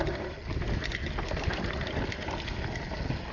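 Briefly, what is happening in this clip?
Wind rushing over the camera microphone, mixed with the tyres on dirt and the chain and suspension rattling of a Transition TR11 downhill mountain bike on a fast descent of a forest singletrack.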